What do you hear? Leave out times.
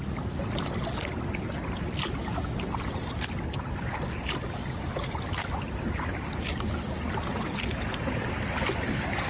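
Kayak paddle strokes.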